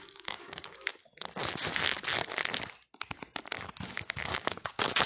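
Crackling, rustling handling noise from the phone's microphone being rubbed and gripped by hand as the phone is moved around.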